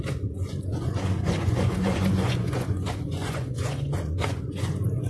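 A hand stirring flour into a wet egg-and-margarine mix in a bowl, working the flour in gradually to start a dough. Soft, irregular scraping strokes, a few a second, over a steady low hum.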